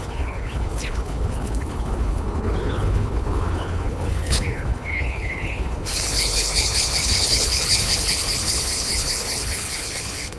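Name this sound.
fishing reel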